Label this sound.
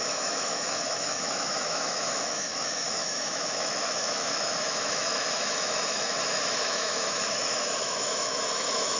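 blowtorch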